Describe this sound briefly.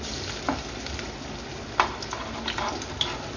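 Chopped goat-fat batter fritters sizzling and crackling in hot oil in a frying pan.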